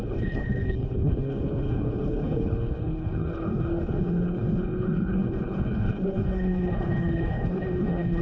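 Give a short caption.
Renault Clio 172 Cup rally car's four-cylinder engine heard from inside the cabin, revving up and dropping back again and again as it is driven hard through the gears, with tyre and road rumble underneath. A high steady beep sounds on and off several times.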